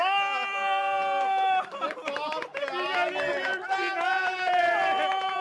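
A man's voice lets out two long, drawn-out cries held on one pitch, the second stepping down in pitch near the end, as the last damage of the card game is counted out. Brief clicks come between the two cries.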